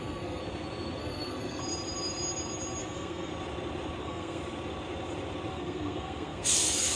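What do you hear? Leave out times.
Inside a JR West KiHa 120 diesel railcar: a steady diesel engine drone and rumble, with faint high tones now and then.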